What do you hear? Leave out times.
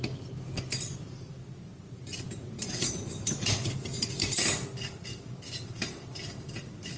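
Miniature stainless-steel pot of popcorn: a few sharp metal clicks.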